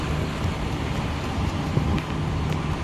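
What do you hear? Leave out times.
City street traffic noise: a continuous low rumble of road vehicles, with wind buffeting the microphone.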